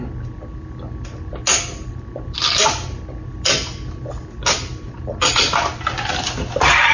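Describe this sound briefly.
Drinking from a plastic cup.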